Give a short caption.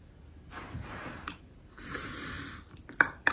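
Shih Tzu puppy moving about in a plush bed.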